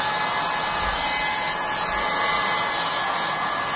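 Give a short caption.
Electric hot-air dryer blowing steadily, with a faint steady whine in its airflow, drying fresh paint.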